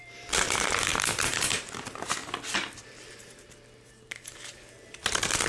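A deck of cards shuffled by hand: two bursts of rapid flicking and clicking, about half a second in and again near the end.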